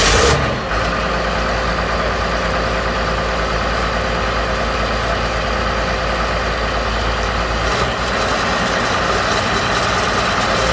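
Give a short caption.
Wheeled log skidder's diesel engine running hard as the machine works stuck in deep mud.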